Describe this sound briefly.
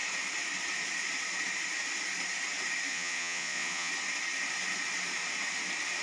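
Large sawmill band saw running, its blade cutting through a big squared hardwood log with a steady, unbroken whining hiss.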